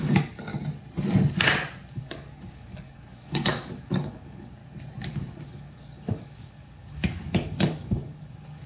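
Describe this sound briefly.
Small walnut blocks being set down and shifted by hand on a wooden workbench.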